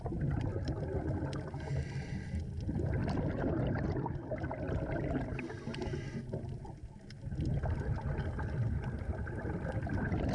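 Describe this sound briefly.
Scuba diver breathing through a regulator underwater.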